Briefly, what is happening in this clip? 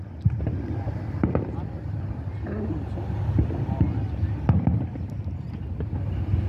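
Aerial firework shells bursting overhead.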